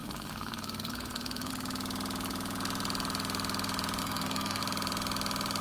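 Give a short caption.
Homemade Stirling engine running steadily, turning a small alternator that powers a small electric motor held in the hand.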